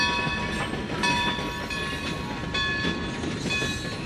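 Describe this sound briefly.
Steam locomotive whistle sounding a short blast.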